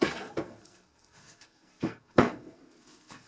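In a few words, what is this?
cordless screwdriver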